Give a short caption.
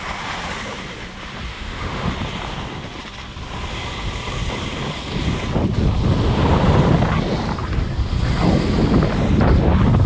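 Wind rushing over a skier's camera microphone, mixed with the skis sliding over wind-packed snow.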